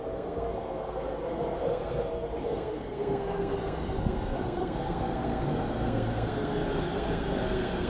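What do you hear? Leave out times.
JR E231-0 series electric commuter train pulling into the platform and braking to a stop.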